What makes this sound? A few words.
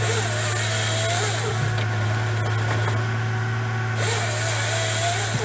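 timber harvester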